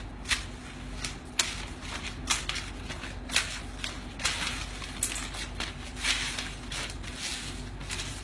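Paper banknotes rustling and crinkling as hands handle and toss loose bills, with irregular sharp crackles. A steady low hum runs underneath.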